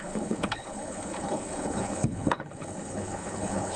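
A few sharp clicks and knocks from a loose flat drive belt being handled on its iron pulleys and line-shaft parts. The two loudest come close together a little past halfway. A steady high insect buzz runs underneath.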